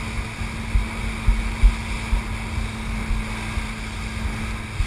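Fast rescue boat running at speed through swell: a steady engine hum under wind on the microphone and water rushing along the hull, with several low thumps about one to two and a half seconds in.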